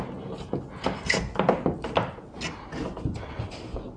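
Scattered small knocks, taps and scraping as electrical wires are pushed through a hole in drywall and worked into a breaker panel opening.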